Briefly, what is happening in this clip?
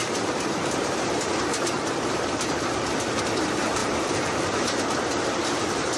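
Heavy rain falling steadily, a dense hiss with many sharp ticks of drops striking close by.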